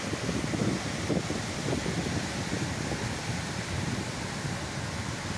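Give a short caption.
Heavy rain falling in a steady hiss, with wind buffeting the microphone in an uneven low rumble.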